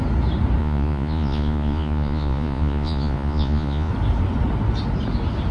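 Birds giving short, high chirps scattered throughout, over a steady low rumble.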